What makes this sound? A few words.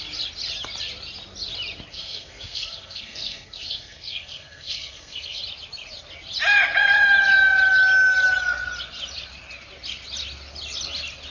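fowl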